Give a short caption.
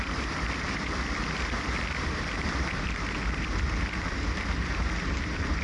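Car driving along a country lane: steady engine and tyre rumble with a constant hiss.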